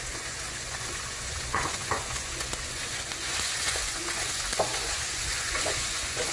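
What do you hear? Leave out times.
Chopped onions sizzling in hot oil in a nonstick pan, stirred with a wooden spatula that scrapes against the pan in short strokes.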